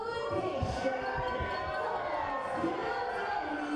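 A ring announcer's amplified voice echoing in a large hall, drawn out over crowd noise, with a few low thumps about a second in.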